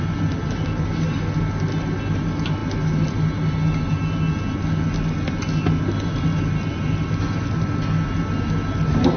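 Marinated chicken grilling on a wire grate over charcoal, with scattered small pops and crackles and a sharper crackle about nine seconds in. Underneath runs the steady low hum of the restaurant's ventilation.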